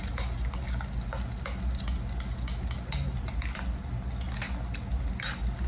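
A metal spoon clinking and scraping irregularly against a bowl while stirring the ground-beef, egg and cornstarch mixture, with oil sizzling steadily in a frying pan underneath.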